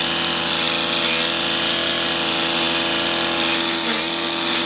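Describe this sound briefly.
Stihl KM130 combi-engine, a small 4-MIX petrol engine, running at steady full speed with a string-trimmer head. Its twisted Tornado alucut line whirs as it cuts grass along a paving-slab edge, with a few short clicks along the way.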